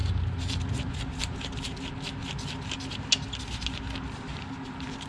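Light metallic clicks and taps, a few a second, with one sharper click about three seconds in, as small parts of a Holley 2300 two-barrel carburetor are worked loose and taken off during disassembly.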